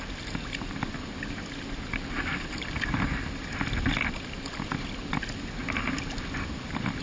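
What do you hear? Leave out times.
Kayak paddle dipping and splashing in the water with irregular small splashes and drips, over a steady low rumble of wind and water on the camera.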